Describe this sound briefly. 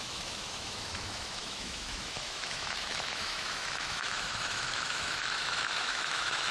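Steady rain falling.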